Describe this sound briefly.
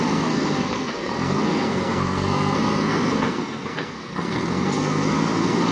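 JCB 3DX backhoe loader's diesel engine working under load, its revs dipping and climbing back several times.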